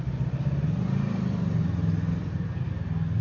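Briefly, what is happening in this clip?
Motor vehicle engines running close by.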